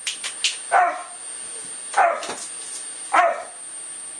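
A dog barking three times, about a second apart, with a few sharp clicks just before the first bark.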